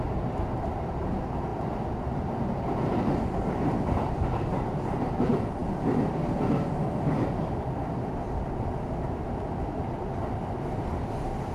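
E233-series electric commuter train running at speed, heard from inside the car: a steady rumble of wheels on rail, with a few faint wheel clicks over rail joints in the middle.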